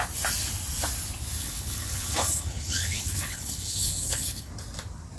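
A small latex balloon being blown up by mouth, with a breathy rush of air at the start, then rubber rubbing and squeaking with a few sharp clicks as the balloon's neck is stretched and knotted. A steady low hum runs underneath.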